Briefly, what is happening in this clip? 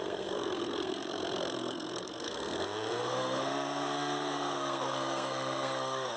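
Stihl two-stroke chainsaw cutting into a log, its engine speed rising and dropping back several times as it is throttled into the cut and eased off.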